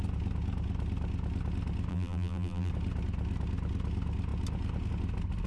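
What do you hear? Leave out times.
1982 Chevrolet Camaro engine idling, heard from the driver's seat.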